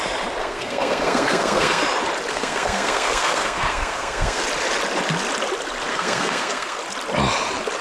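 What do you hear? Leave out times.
Sea water washing and splashing against shore rocks, a steady rushing hiss, with occasional low bumps on the microphone.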